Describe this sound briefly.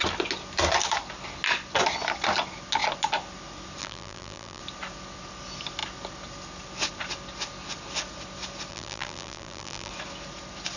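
Wooden spoon scraping and knocking pasta out of a frying pan onto a plate.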